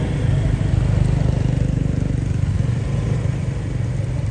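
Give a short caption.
A steady low engine rumble, like a motor vehicle running, with people's voices faintly in the background.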